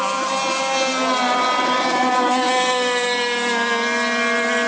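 Two radio-controlled racing speedboats running flat out, their motors making a steady, high-pitched drone of several overlapping tones that drift slightly up and down in pitch.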